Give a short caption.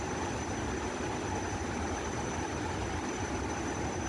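The steady roar of the Nyahururu Falls waterfall: an even, unbroken rush of falling water with a deep rumble underneath.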